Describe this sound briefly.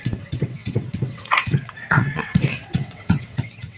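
Hands washing raw goat meat in a steel bowl of water: repeated splashes, sloshes and drips as the pieces are squeezed and lifted out.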